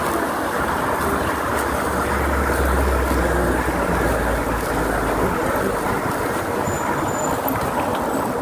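Wind noise on the microphone of a moving mountain bike, with the steady hiss of its tyres rolling on asphalt; a deeper wind rumble swells about two seconds in and eases off a few seconds later.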